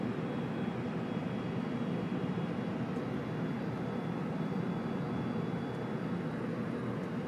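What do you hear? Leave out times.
Steady flight-deck noise of a Boeing 747-400F on final approach with gear down and flaps 30: an even rush of airflow with engine noise underneath.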